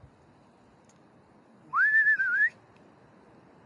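A person whistles one short note, about two seconds in: it slides up, wavers, and lifts again just before it stops.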